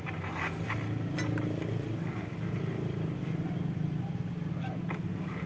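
Yamaha Mio M3 scooter's single-cylinder engine running steadily with the CVT cover off, turning the belt, clutch and rear wheel. A rough noise from the final-drive gearbox remains; the owner puts it down to worn reduction gears, since only the bearing was replaced.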